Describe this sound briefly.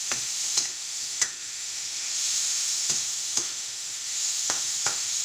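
Pork, onion and garlic sizzling in a metal wok while a metal spatula stirs them, clacking and scraping against the pan many times over a steady frying hiss.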